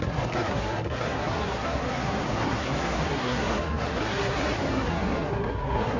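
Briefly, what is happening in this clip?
Loud, steady wind buffeting a phone's microphone as it is carried along in a moving vehicle, with road noise underneath.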